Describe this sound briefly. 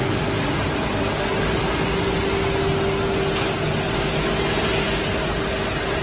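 A steady mechanical hum holding one constant tone, over an even hiss and low rumble.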